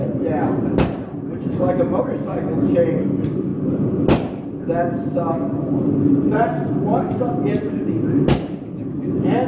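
Three blacksmith's hammer blows on red-hot steel at the block, about a second in, at four seconds and at eight and a half seconds, the first two leaving a short metallic ring.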